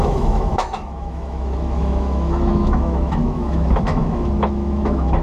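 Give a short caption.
Komatsu PC160 excavator heard from inside its cab while digging: the diesel engine runs steadily under load with whining tones that shift in pitch as the boom and bucket move, and scattered knocks throughout.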